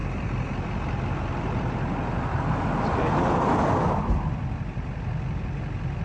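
A vehicle engine runs steadily beside a road. About three seconds in, a passing vehicle swells and then fades away.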